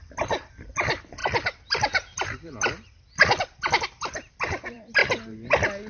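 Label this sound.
wild dog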